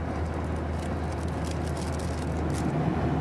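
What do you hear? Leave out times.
Steady cabin noise of a jet airliner in cruise.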